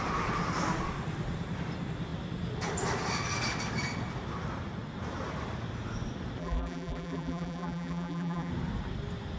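Street traffic with car and motorbike engines running, a steady low engine rumble underneath, and a brief higher-pitched sound about two and a half seconds in.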